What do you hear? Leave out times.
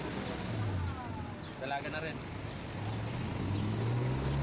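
Steady roadside traffic noise.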